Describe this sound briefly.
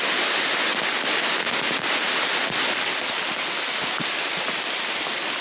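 Steady rain falling on forest foliage.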